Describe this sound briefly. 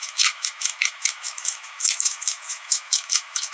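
Rabbit crunching a fresh lettuce leaf.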